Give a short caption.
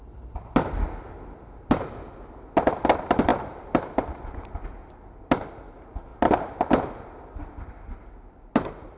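Aerial fireworks bursting in quick clusters of sharp bangs and crackles.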